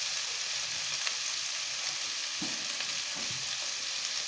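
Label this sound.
frying food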